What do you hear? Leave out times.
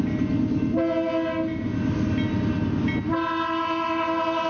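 Diesel freight locomotive's air horn sounding for a grade crossing.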